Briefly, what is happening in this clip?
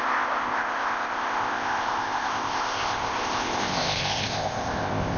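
Night street traffic.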